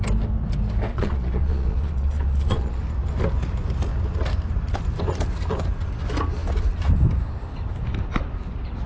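Rattling and clanking of a small mini tiller being wheeled over pavement: many short knocks and clicks over a steady low rumble.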